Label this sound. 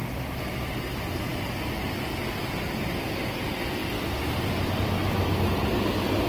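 traffic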